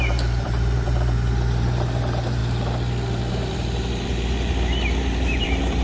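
Steady low hum of an engine running at idle, with a few short high chirps near the start and again about four and a half seconds in.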